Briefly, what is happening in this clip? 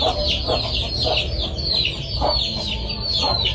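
Chickens clucking over a dense, continuous chatter of rapid high chirps.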